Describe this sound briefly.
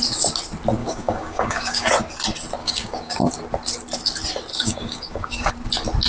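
Close-miked eating by two people: irregular wet chewing and lip smacks.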